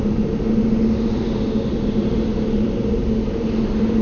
cologne, south, st. severin, eingangsraum
soundmap: cologne/ nrw
eingangsbereich mit marienstatue der katholischen kirche st. severin, morgens
project: social ambiences/ listen to the people - in & outdoor nearfield recordings